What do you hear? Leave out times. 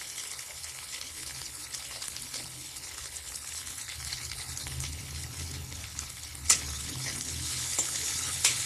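Chopped tomatoes and onions sizzling in oil in a metal kadai while a spatula stirs them, scraping and tapping against the pan.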